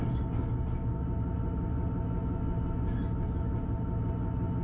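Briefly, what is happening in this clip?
Class 66 diesel locomotive's two-stroke V12 engine running steadily, heard from inside the cab.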